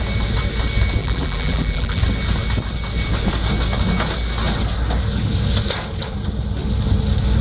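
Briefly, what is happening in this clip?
Steady low rumble of a fishing boat's engine and net-hauling gear.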